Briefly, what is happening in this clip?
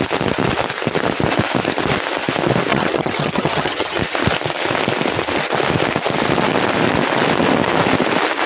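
Heavy rain falling, a dense hiss of drops.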